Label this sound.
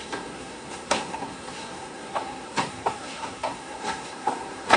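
screwdriver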